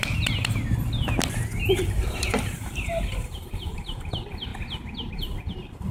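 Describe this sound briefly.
Wild birds chirping and calling.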